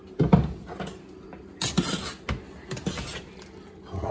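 A kitchen utensil knocking and scraping against a stainless steel pot as spaghetti is tossed with a creamy carbonara sauce: a heavy knock about half a second in, a bright scraping clatter around two seconds, then lighter clicks and knocks.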